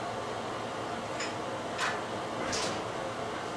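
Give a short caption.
Hand tools clinking and tapping on metal parts while working in a car's engine bay.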